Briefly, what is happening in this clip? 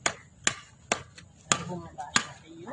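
Sharp hammer strikes on an aluminium garden edging strip being driven into the soil.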